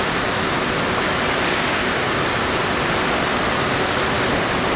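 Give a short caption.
Wind rushing past the onboard camera of a Ritewing Z3 flying wing in flight.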